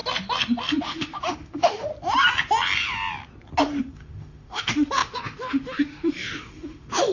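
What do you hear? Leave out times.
A baby laughing in several runs of high-pitched laughter and squeals, with short breaks between them.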